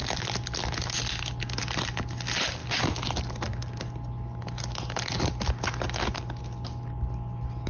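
Foil trading-card pack wrapper being torn open and crinkled in the hands: a dense crackling, loudest about two and a half seconds in, then a shorter run of crinkling a couple of seconds later before it dies down to faint rustles.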